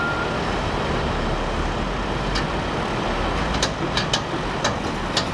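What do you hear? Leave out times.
Diesel engine of a Volvo wheel loader running as it dumps a bucket of dirt into a dump truck and backs away.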